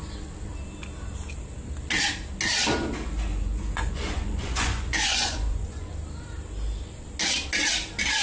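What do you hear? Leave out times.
Spatula scraping and clinking against a wok and a stainless-steel bowl as sambal is scooped from pan to bowl. The strokes come in about a dozen short, irregular bouts.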